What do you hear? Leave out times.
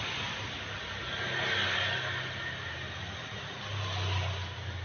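Electric hair clipper buzzing steadily with a low hum.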